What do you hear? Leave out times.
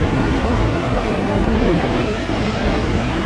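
Steady rush of wind and water noise, with wind buffeting the microphone.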